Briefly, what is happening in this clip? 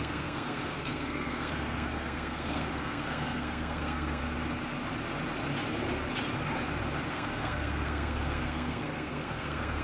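Mahindra Arjun tractor's diesel engine running steadily as its rear backhoe digs. A few sharp clanks sound over it.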